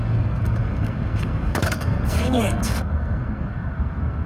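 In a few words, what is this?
scooter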